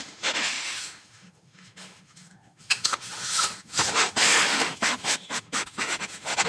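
A spoon stirring batter-coated boiled cauliflower florets in a steel bowl, scraping against the bowl with occasional clinks. The stirring goes in stretches, pausing briefly about two seconds in.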